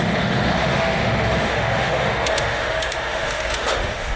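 Mountain bike rolling along the trail, a steady rumble of tyres and wind that fades over the few seconds, with a few sharp clicks and rattles about halfway through.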